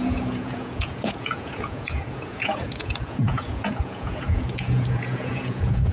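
A person chewing food with the mouth close to the microphone, with scattered sharp crunches and mouth clicks.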